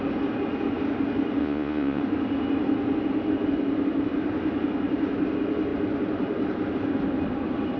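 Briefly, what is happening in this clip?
O-gauge model freight train of tank cars rolling past on three-rail track: a steady rumble of metal wheels on the rails with a humming drone.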